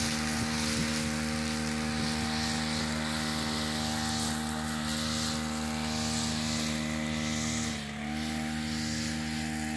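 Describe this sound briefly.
Two-stroke brush cutter engine running at steady high revs.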